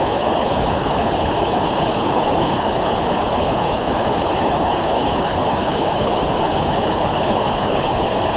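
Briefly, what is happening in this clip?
Steady rushing of water spilling over a low dam.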